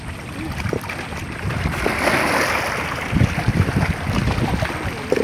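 Wind buffeting the microphone over sea water washing against breakwater rocks, with a broad rushing swell of noise about one and a half seconds in.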